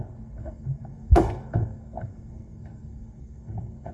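A hand handling a 12-inch plastic desk fan's head and grille: a series of light clicks and knocks, the loudest about one and a half seconds in, over a steady low hum.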